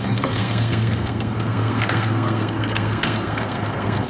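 A few sharp clicks and light handling noise as gloved hands work a catch at the distributor, over a steady low hum.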